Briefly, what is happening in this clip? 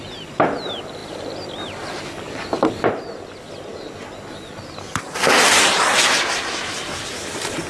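Firecrackers going off one after another.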